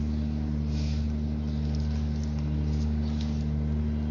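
A steady low machine hum made of several fixed low tones, running unchanged throughout.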